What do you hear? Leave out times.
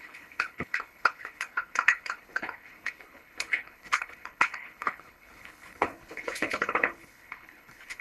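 A spoon and bowl clinking and tapping against each other and the cooking pot as cream is poured and scraped into the pot.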